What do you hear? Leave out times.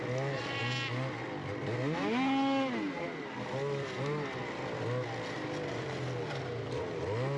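Snowmobile engine running at a steady cruising note while riding.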